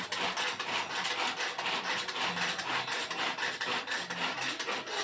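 Small kitchen food chopper running with a rough, rasping rattle as its contents are chopped.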